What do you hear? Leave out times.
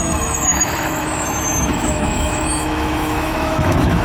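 Automated side-loader garbage truck pulling up and working at the curb.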